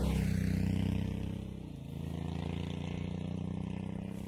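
Honda CRF1100 Africa Twin's parallel-twin engine passing close by through its stock exhaust, loudest about half a second in. The engine note dips briefly about two seconds in, then carries on as the bike pulls away. The owner says this stock exhaust keeps getting louder with mileage.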